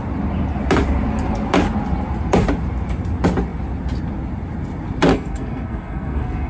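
Metal kitchen tongs clicking and tapping against a bowl while picking up batter-coated okra: six sharp clicks, spaced irregularly about a second apart, over a steady low hum.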